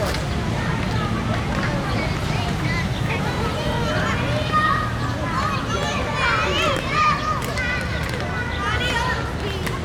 忠義廟, Luzhou Dist., New Taipei City - Children and birds singing
In the square in front of the temple, Children and birds singing
Rode NT4+Zoom H4n